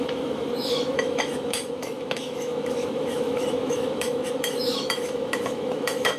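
Metal spoon stirring and scraping a dry flour-and-cornstarch mix on a ceramic plate, with many light clicks and scrapes of metal on the plate. A steady hum runs underneath.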